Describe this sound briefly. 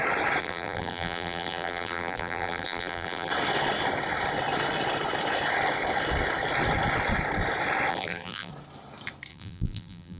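Gas torch burner running with a steady hissing rush as it heats aluminium in a steel frying pan.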